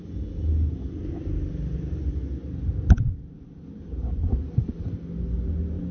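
Low, irregular rumbling, with one sharp click about halfway through.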